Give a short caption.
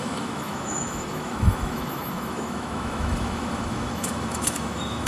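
Steady roar of glass-studio furnaces and glory-hole burners.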